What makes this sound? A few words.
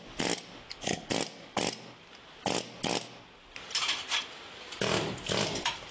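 air hammer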